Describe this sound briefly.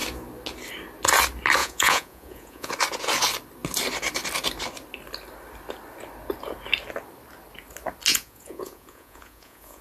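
Ayilo (edible clay) paste and crumbs being eaten close to the microphone: bursts of crisp crunching and chewing, with a plastic spoon scraping and stirring through the paste in a plastic tub. The crunching comes in several clusters separated by short quiet stretches.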